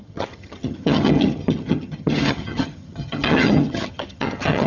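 Unbolted steel tube top bars of an IBC tote's cage being pulled out, clanking and rattling against the cage frame in a run of irregular knocks.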